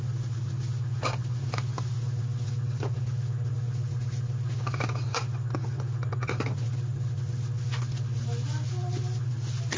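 A handful of short sharp clicks and taps several seconds apart, from a kitchen knife on a plastic cutting board and bowls being set down while processed cheese slices are cut, over a steady low hum.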